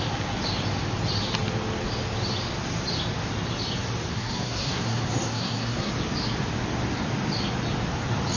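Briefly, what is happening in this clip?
Outdoor background with a steady low rumble.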